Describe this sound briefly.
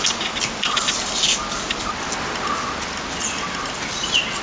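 Paper and tape being handled as a thin wooden stick is fixed to a cut-paper shadow puppet: soft crinkles and a few sharp ticks.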